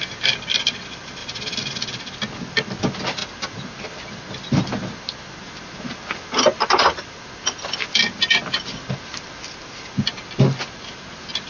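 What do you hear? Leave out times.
Small metal parts being handled and fitted on a lathe's electric motor and its cast mounting plate: scattered light clinks and rattles.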